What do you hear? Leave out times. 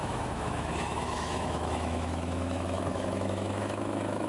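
Scania V8 diesel truck engine running as the bonneted tractor unit pulls away with its trailer.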